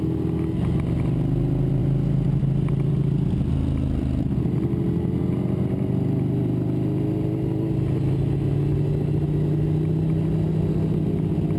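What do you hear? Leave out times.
BMW S1000RR inline-four engine heard from on the bike, pulling at low revs in a steady note.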